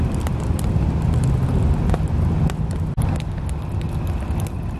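Fire catching inside a drilled-log rocket stove: a steady low rumble as it draws air, with frequent sharp crackles and pops.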